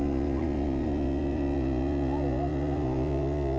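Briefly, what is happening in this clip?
Honda CRF230F dirt bike's single-cylinder four-stroke engine running under load on the move, its pitch climbing slowly and steadily as the bike gathers speed in one gear.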